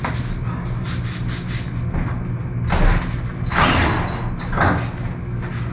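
Knocks, rattles and scraping against a sectional sheet-metal garage door as PVC rod holders are handled on it. A run of small clicks gives way to a few louder scraping rasps in the second half, the loudest about three and a half seconds in, over a steady low hum.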